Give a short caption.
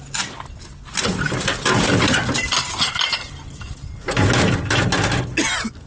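Crunching and clinking of charred debris and burnt metal as someone climbs onto a burnt-out truck cab and rummages inside it, in several irregular noisy bursts.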